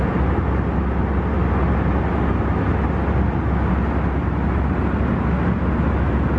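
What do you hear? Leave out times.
Steady, unbroken drone of jet engines and rushing air in the passenger cabin of an Airbus A319 in cruise, heard from a seat.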